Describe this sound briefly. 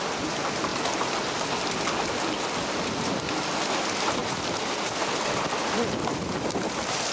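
Heavy rain and hail falling hard on pavement, a steady dense hiss with no let-up.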